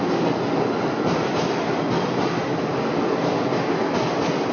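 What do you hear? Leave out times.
R46 subway train rolling slowly into the station: a steady rumble of wheels on rail.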